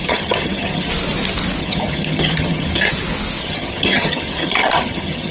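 Wood fire under a wok crackling in scattered sharp pops and clicks, with the loudest cluster about four and a half seconds in.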